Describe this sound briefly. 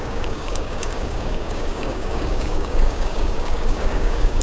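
Wind buffeting a bike-mounted GoPro's microphone while cycling: a steady, heavy rumble with tyre and road noise and scattered small clicks and rattles.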